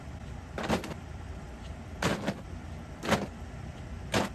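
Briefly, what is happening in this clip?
Plastic soda bottles thrown out of a metal dumpster and landing on pavement, with knocks from inside the dumpster.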